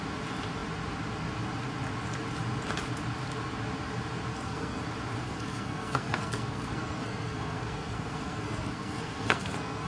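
A knife slicing boiled liver on a plastic cutting board, its blade tapping the board a few times. Under it runs a steady low machine hum.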